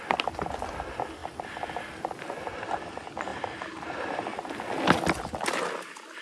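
Specialized Stumpjumper mountain bike rolling over a dirt trail: a steady rush of tyre and rolling noise with a scatter of small rattles and clicks from the bike. The loudest clatter comes about four and a half seconds in.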